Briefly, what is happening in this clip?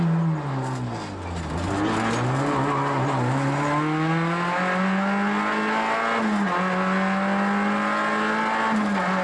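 Rally car engine heard from inside the cockpit, run hard along a stage. The pitch holds high for long stretches and is broken by quick dips and climbs.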